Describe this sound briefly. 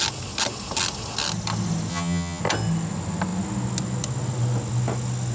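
Metal hand-tool clicks and knocks from a socket wrench working the power steering pump's mounting bolts, scattered irregularly.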